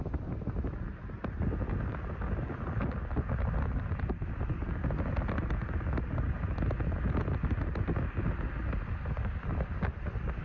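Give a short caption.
Wind blowing across the microphone, with the road noise of a moving vehicle.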